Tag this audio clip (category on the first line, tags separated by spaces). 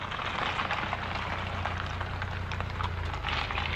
Sound effects > Vehicles
car combustionengine driving